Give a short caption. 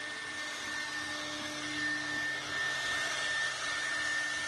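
CNC router spindle running with a steady high whine while its bit carves a wooden log turning on the rotary axis. The cutting noise swells and eases as the bit works.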